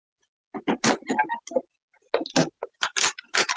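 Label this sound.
makeup items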